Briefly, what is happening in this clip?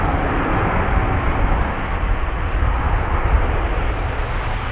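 Airbus A350-900's Rolls-Royce Trent XWB jet engines running at power during its takeoff from the runway: a steady, even rumble and hiss.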